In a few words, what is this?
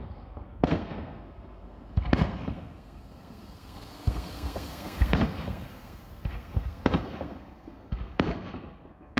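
fireworks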